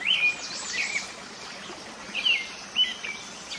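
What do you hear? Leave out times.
Small birds chirping.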